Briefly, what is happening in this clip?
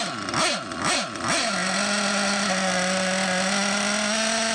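Nitro RC buggy's small glow-fuel engine being revved: four quick throttle blips.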